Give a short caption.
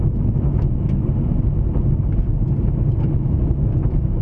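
Car driving, with steady road and engine noise heard from inside the cabin.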